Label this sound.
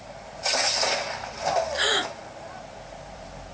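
pistol shots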